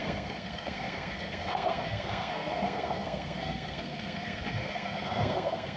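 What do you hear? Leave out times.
Underwater ambience at the sea bottom: a steady hiss and rush of water, broken by a handful of sharp clicks and cracks.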